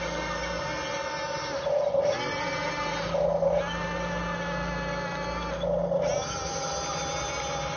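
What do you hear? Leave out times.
Huina 1:12-scale RC excavator working its boom and bucket: small electric gear motors whining.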